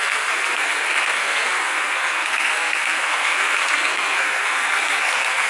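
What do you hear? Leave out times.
HO-scale model freight cars rolling past on sectional track, their wheels making a steady, even rolling hiss with no engine sound.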